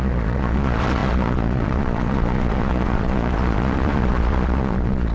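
Monster truck engine running loud and steady while the truck drives along, heard from inside the cab.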